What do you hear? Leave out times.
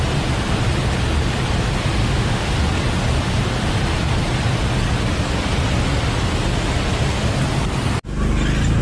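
Steady rush of water from a waterfall and the shallow stream running over the rocks below it, an even hiss with no break.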